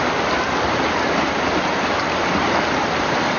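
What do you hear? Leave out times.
Fast, shallow river water rushing and rippling over rocks: a steady, even rushing.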